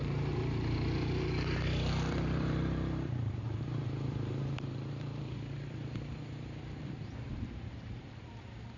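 A motor vehicle passes by, its engine sound swelling to a peak about two seconds in and then fading, over steady rain falling on water and ground. A single sharp click about four seconds in.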